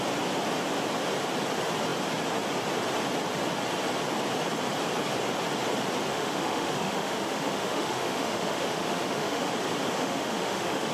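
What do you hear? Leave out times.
River water flowing in a steady, continuous rush.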